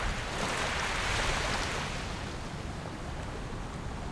Small pier, sound of the waves
Zoom H6 +Rode NT4
Taitung County, Lanyu Township, 29 October 2014, 13:24